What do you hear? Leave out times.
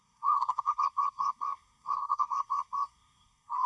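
Zebra dove singing.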